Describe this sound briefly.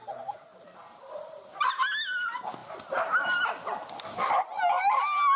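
Several leashed boar-hunting dogs yelping and whining.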